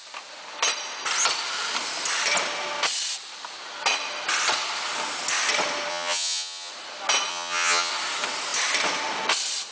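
JD-660B automatic plastic thermoforming machine running through its forming cycle, with loud hissing air blasts and mechanical noise that start suddenly and repeat about every three seconds.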